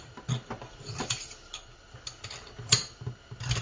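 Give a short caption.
Steel snap ring being worked into its groove on a Ford C6 transmission's forward ring gear and drive hub, giving a string of sharp metallic clicks and clinks.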